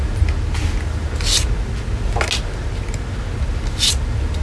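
Pokémon trading cards handled in the hand: a few faint, brief swishes as cards are slid and shuffled through a small stack, over a low steady hum.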